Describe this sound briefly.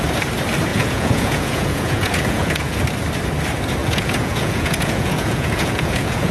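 Hailstorm: hailstones and rain pelting down in a dense clatter of many small impacts, with heavy storm noise.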